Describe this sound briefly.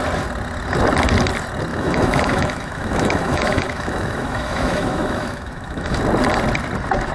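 A bicycle riding a pump track: tyres rolling over the rollers and round the berms, the rushing noise swelling and fading with each rise and dip.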